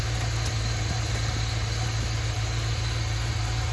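Fox-body Mustang's engine idling smooth and steady with a low even hum, just brought back to life after sitting about two and a half years.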